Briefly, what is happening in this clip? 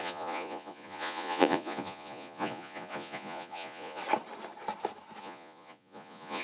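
Small cardboard toy box being opened and handled.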